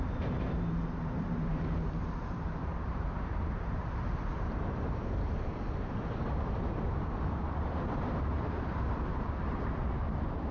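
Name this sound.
traffic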